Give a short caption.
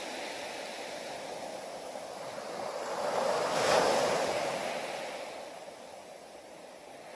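Small waves breaking on a sandy beach and washing up the shore.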